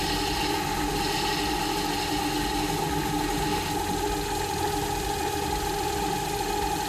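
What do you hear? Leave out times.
Small bench lathe running with a steady motor hum as it spins a cue shaft, while the turning tool cuts down a freshly fitted jump tip close to the ferrule.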